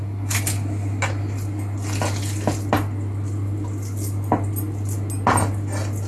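Wooden spatula scraping and tapping against a nonstick frying pan while potato stuffing is scooped and pressed into bell pepper halves: scattered soft clicks and knocks, the loudest near the end. A steady low hum runs underneath.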